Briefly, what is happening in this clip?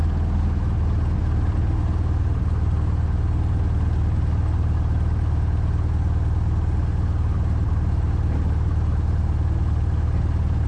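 Van's RV-8's single piston engine and propeller, heard from inside the cockpit, running at a steady low setting on the runway.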